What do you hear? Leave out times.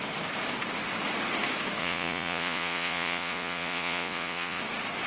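Steady rushing wind and road noise from riding in a moving vehicle, the wind blowing across the phone's microphone.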